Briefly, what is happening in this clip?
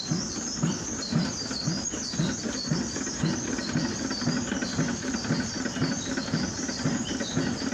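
22-horsepower Pakistani 'Kala' desi diesel oil engine running steadily, its heavy flywheel turning, with an even, rapid beat of firing strokes. A dense high-pitched chatter runs over it throughout.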